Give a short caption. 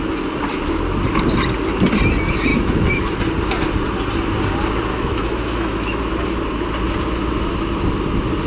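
JCB backhoe loader's diesel engine running steadily under digging load, with tractor engines idling alongside.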